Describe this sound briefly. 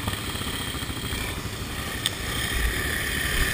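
ATV engine running faintly at low revs.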